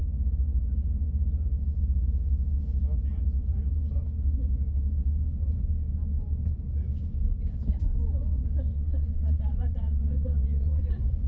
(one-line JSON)
{"title": "wicker park, Chicago, IL, USA - subway blue line", "date": "2013-11-09 07:00:00", "description": "wating for the doors to open in Damen & Milwaukee blue line train, people talking with each other and with themselves.", "latitude": "41.91", "longitude": "-87.68", "altitude": "183", "timezone": "America/Chicago"}